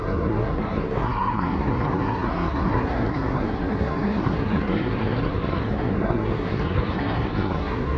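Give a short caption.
Sodi racing kart's engine running hard under race conditions, its pitch rising and falling through the corners, heard onboard over a heavy, steady rush of wind on the helmet-mounted camera.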